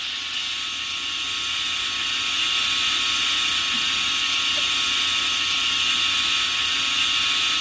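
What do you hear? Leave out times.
Märklin E 69 model electric locomotive and its coaches running on the layout: a steady whine with a hiss of running noise.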